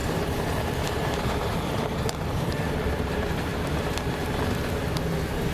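Steady hum of a car's engine and tyres on the road, heard from inside the moving car.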